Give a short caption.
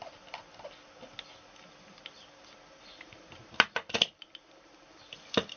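Small clicks and taps of a hand-sized 3D-printed resin model being handled and squeezed.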